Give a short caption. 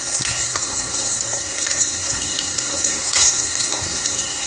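Hot oil tempering sizzling in a small pan as crushed garlic and dried red chillies fry in it, with the burner just turned off. A steady fizz runs throughout, broken by a few sharp pops.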